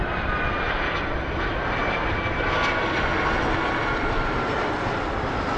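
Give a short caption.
Boeing 757-200 jet airliner's engines on final approach.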